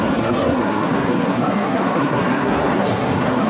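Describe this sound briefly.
Steady, even outdoor background noise with a low rumble.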